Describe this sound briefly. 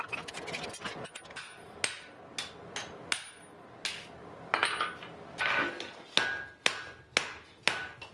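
Hand-hammer blows on a handled hot chisel cutting into red-hot iron on an anvil, each strike sharp with a metallic ring.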